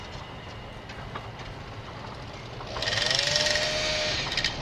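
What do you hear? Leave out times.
Ex-1938 London Underground Class 483 electric train running away over the track with a steady low rumble.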